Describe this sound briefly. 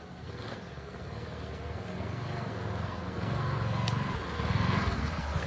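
A motorcycle engine running as it approaches, its low, steady pulse growing gradually louder.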